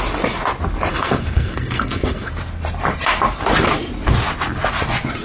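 Paper booklets and a notebook cover being handled as a booklet is tucked under an elastic band: irregular rustling with scattered soft taps and clicks.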